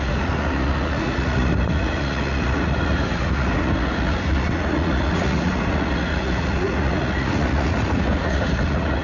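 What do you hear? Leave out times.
Class 66 diesel locomotive 66780 hauling a train of hopper wagons past.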